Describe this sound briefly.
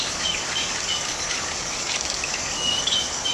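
Tropical forest ambience of insects droning at a high, steady pitch.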